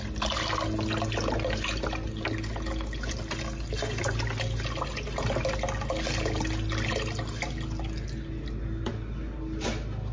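Chicken broth pouring from a carton into a pot of soup, splashing into the liquid, until the pour ends about seven and a half seconds in. A single sharp click follows near the end.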